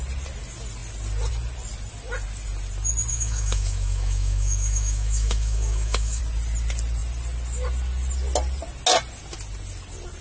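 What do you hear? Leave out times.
A metal spoon scraping and tapping cooked rice out of a plastic colander into a metal pot: scattered light clicks.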